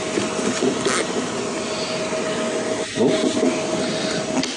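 A 3D-printed ABS mount handled against a plastic DeWalt battery holder during a test fit: a scrape of plastic on plastic about three seconds in and a short sharp click near the end, over a steady hum.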